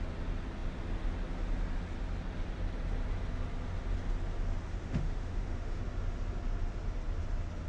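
Vehicle driving, heard from inside the cabin: steady engine and road noise with a deep rumble and a faint hum. A single short click about five seconds in.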